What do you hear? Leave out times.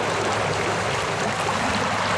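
Waterfall.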